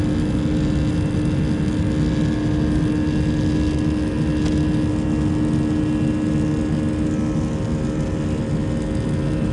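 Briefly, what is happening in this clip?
Airliner jet engines heard from inside the cabin, spooling up to takeoff thrust.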